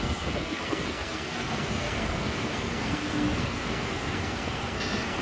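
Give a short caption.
Steady rushing noise of wind and surf.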